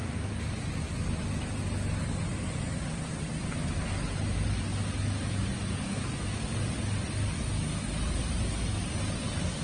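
Heavy diesel machinery running steadily: a low engine rumble.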